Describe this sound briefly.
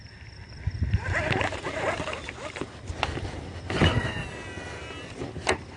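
A cast with a baitcasting reel: the spool whirs as line pays out, its pitch sliding down as it slows.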